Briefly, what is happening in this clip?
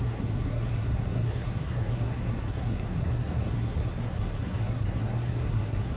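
Steady low hum of an idling vehicle engine, with a thin steady tone above it and no changes throughout.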